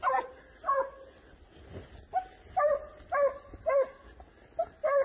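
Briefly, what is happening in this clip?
Spanish hound (sabueso español) giving tongue on a wild boar's scent trail: short barks in quick runs of three to six.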